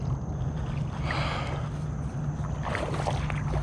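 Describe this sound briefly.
A hooked snook splashing and thrashing at the water's surface in several short bursts during the fight, over a steady low wind rumble on the microphone.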